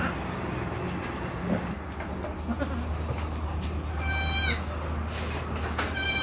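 Newborn Assam Hill Goat kid bleating twice, two short high-pitched cries about two seconds apart, each dropping slightly in pitch at the end.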